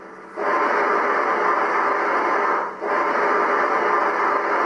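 Gauge 1 (1:32) BR 50 model steam locomotive's sound unit playing a loud steam hiss through its small speaker while the engine stands still. The hiss cuts in suddenly about half a second in and breaks off briefly near three seconds before starting again.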